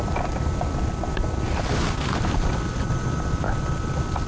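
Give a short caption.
Scattered clicks, knocks and rustles of fishing gear being handled in a kayak: a fish gripper clamped onto a landed snook and the landing net moved about. There are two longer bouts of rustling, and a steady low rumble runs underneath.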